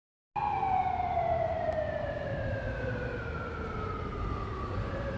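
After about a second of silence, one long tone falls slowly and steadily in pitch for about five seconds, with a low rumble beneath it.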